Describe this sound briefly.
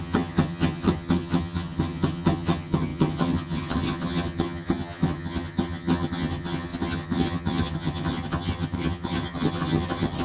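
A utensil scraping and rubbing rapidly against a cooking pot in fast, continuous stirring strokes.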